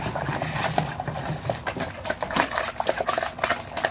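Wooden spoon stirring a watery, crumb-filled mixture in a bowl: quick, irregular sloshing and clicking of the spoon against the bowl.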